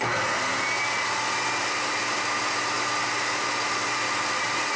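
Countertop blender motor running at high speed, blending chunks of Asian pear, onion, garlic, ginger and spring onion. It starts just after the beginning, runs steadily, and cuts off abruptly near the end.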